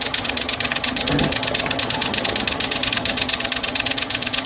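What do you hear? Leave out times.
TIG welding arc on thin steel angle.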